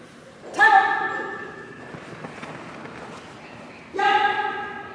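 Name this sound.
voice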